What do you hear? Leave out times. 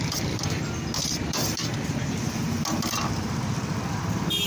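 Scattered metal clinks and scrapes of a knife and spoon against a steel tray while chicken is shaved off a shawarma spit and sauce is spooned on, over a steady low rumble.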